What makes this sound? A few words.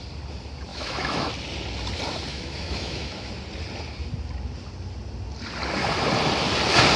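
sea waves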